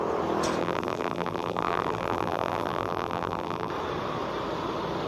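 Street traffic going by, mostly motorcycles with some cars: a steady mix of small engines and tyre noise on the road.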